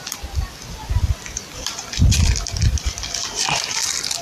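Clear plastic grafting tape crinkling and crackling in short bursts as it is wrapped and pulled tight around a tree trunk to bind a bridge graft, with a brief low thud a little past two seconds in.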